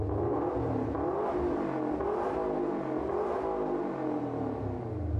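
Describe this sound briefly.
Subaru WRX STI's turbocharged flat-four engine revving through an HG Motorsport Ego-X valved aftermarket exhaust. The pitch rises and falls several times.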